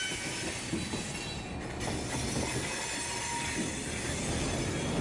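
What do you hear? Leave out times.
Freight train of covered hopper cars rolling past an ex-Rock Island EMD GP18 diesel locomotive, its wheels squealing with several steady high tones over the steady rumble of the cars.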